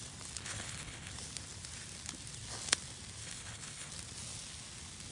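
Open wood fire crackling and hissing as bratwursts sizzle over it on roasting forks. A steady hiss runs under a few sharp pops, one about two and a half seconds in and the loudest near the end.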